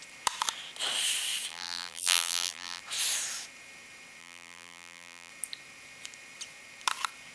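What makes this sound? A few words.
toddler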